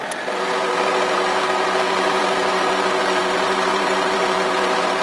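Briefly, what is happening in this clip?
Metal lathe running with a steel shaft spinning in its chuck: a steady machine whine made of several even tones.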